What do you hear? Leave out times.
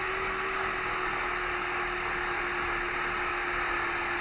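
Corded reciprocating saw starting up and running steadily at one constant motor pitch, its blade cutting through the metal fastenings and hurricane bracket that hold a deck board to the house wall.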